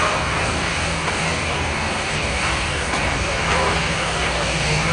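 Heavy truck's diesel engine idling: a steady low rumble.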